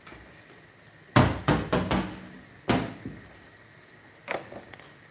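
Saucepan of drained spaghetti knocking and clunking against a stainless steel sink and draining board as it is handled and set down: a quick run of knocks about one and a half seconds in, another about three seconds in, and a lighter one near the end.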